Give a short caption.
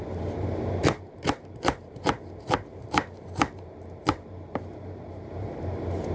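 Kitchen knife cutting a red onion.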